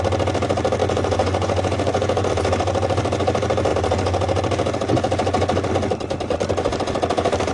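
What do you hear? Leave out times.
Brother SE600 embroidery machine stitching steadily, its needle running fast while the embroidery arm moves the hoop.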